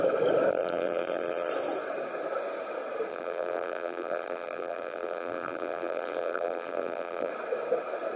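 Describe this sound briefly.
Scuba regulator bubbles heard underwater.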